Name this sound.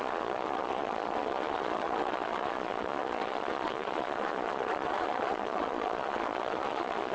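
car road noise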